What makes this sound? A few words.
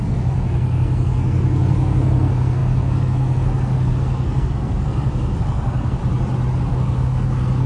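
car engine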